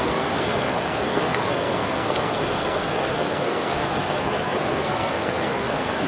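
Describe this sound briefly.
Steady high-pitched buzz of an insect chorus over a faint outdoor background hiss.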